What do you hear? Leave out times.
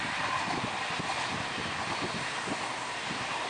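Renfe Cercanías electric multiple unit running along the line.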